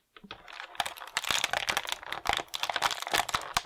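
Thin clear plastic blister tray crackling and crinkling as a figure stand is pried out of it: a dense run of sharp clicks that builds up about a second in.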